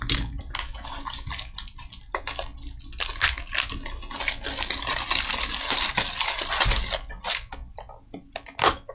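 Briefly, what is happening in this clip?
Hockey card packs and boxes being opened by hand: crinkling and tearing of pack wrappers in a few longer stretches, among many quick clicks and taps of cards and cardboard.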